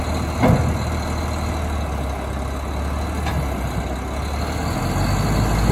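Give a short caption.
Renault Kerax 440 dXi dump truck's inline-six diesel running steadily while its hydraulic tipper body is raised, with a few sharp knocks and clanks.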